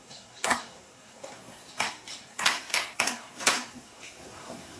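Metal crutches knocking and clattering as someone moves about on them: about six sharp clacks, bunched together around the middle.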